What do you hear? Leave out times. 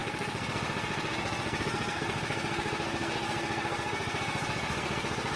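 Woodland Mills HM130 Max portable band sawmill's gasoline engine running steadily.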